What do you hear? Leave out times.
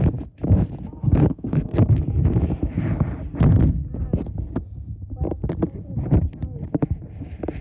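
Phone microphone being jostled and rubbed against clothing: loud, irregular knocking, rustling and low thumps throughout, with muffled voices underneath.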